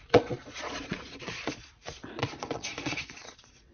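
Handling of thin planner paper and a sticker sheet: faint rustling as the pages are smoothed flat and a tab is peeled off, in two stretches, with one sharp tap just after the start.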